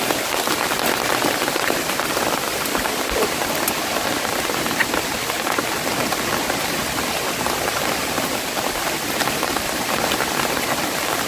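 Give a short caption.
Steady rain falling on dense leaves and grass, a continuous hiss with scattered drop ticks.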